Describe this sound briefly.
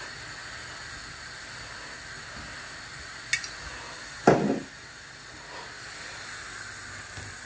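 Scattered sharp knocks and clunks of kitchen containers, lids and spice tubs being handled and set down on a countertop.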